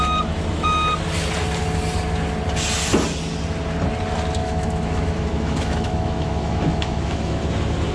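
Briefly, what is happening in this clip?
Concrete mixer truck backing up.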